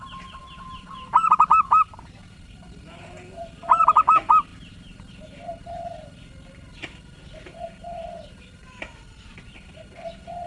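Zebra dove (perkutut) cooing: three short phrases of quick staccato notes, each under a second and about two seconds apart, in the first half, followed by fainter, lower calls.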